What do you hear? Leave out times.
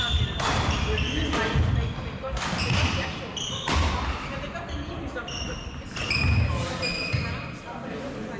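Badminton doubles rally on a wooden sports-hall floor: sharp racket strikes on the shuttlecock, shoes squeaking and feet thudding on the boards, in a large echoing hall.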